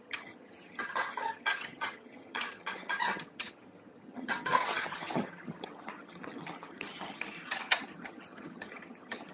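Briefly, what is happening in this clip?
Hand tools and small metal parts clinking and clicking, with scattered knocks and handling noise, during work on an e-bike motor's mounting and wiring.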